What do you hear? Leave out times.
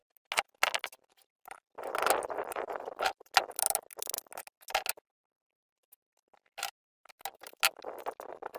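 Handling of a thin sheet-metal strip and wire wrapped around a small engine piston's rings as a makeshift ring compressor: scattered sharp metallic clicks and ticks, with a few short rustling, scraping stretches.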